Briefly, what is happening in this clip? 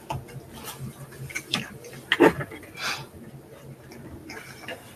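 Scattered light clicks and taps of paper circles being handled and set down on a plastic scoring board.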